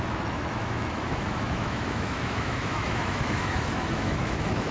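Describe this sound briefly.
Steady road traffic noise: a continuous rumble of passing cars, with no single vehicle standing out.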